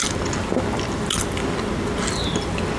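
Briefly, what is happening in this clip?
Close-miked mouth sounds of someone eating sauce-coated fried chicken.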